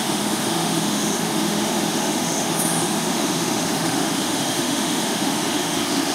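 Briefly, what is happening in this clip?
Outdoor dusk ambience: a steady low rumble.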